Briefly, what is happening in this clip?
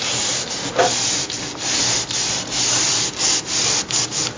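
Cloth rag rubbing tinted wood stain into mahogany molding and desktop, in a run of repeated back-and-forth scrubbing strokes.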